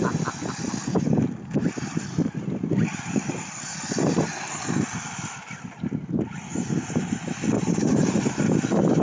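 Radio-controlled HK Trooper short-course truck driving over a dirt track, its running sound dipping briefly a few times.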